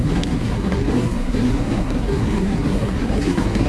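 Steady low rumble of a tram running along its line, heard from inside the car.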